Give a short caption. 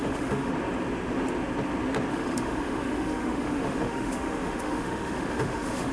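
Nankai electric train running, heard from inside the carriage: a steady rumble of wheels on the rails, with a few faint light ticks.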